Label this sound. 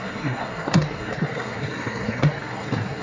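handling noise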